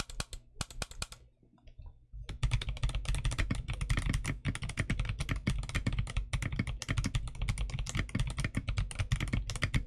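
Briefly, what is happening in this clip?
Stock Machenike K500F 75% mechanical keyboard with tactile switches and translucent polycarbonate OEM-profile keycaps being typed on. A few scattered keystrokes.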